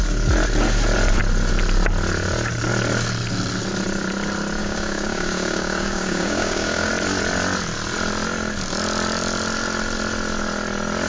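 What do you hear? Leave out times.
Enduro dirt bike engine running under throttle on a trail, its pitch rising and falling as the rider revs and eases off.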